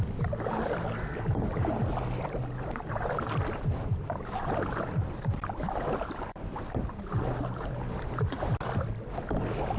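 Double-bladed kayak paddle dipping and splashing in calm river water as a plastic sit-on-top kayak is paddled along, with irregular sharp splashes from the blade strokes.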